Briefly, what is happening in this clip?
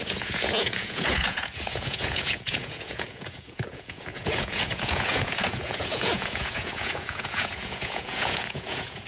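A backpack being unpacked by hand: fabric and a plastic shopping bag rustling and crinkling, with many short knocks as tubes of caulk and cans are taken out and set down on the floor.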